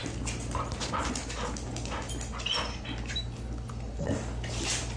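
Siberian husky making faint, short whines, begging for its dinner.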